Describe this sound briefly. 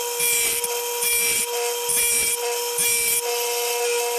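A 3/8-inch saw gumming wheel on a Belsaw 10452 sharpener grinding the gullets of a steel circular saw blade. A steady motor whine runs under repeated short rasping passes as the wheel bites the steel.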